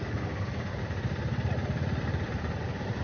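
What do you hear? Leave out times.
Engines of slow traffic running close by, heard from inside an auto-rickshaw.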